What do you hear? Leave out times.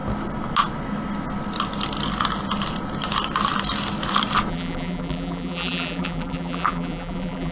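Rustling and scraping of card as a double-sided tape runner is rolled along its edges.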